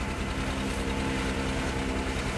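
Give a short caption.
Vintage John Deere two-cylinder tractor engine running steadily under load while chopping corn, mixed with the constant whirring rush of the forage chopper at work.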